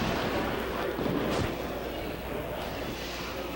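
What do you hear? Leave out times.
Ice hockey rink sounds between plays.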